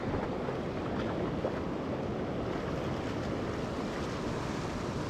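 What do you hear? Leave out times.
Waves washing through shallow surf at the water's edge, a steady rushing wash, with wind buffeting the microphone.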